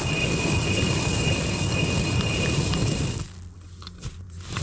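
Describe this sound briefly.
Stone hand quern grinding grain into flour: the upper millstone is turned by its wooden handle on the lower stone, giving a steady rough grinding rumble with a thin high whine.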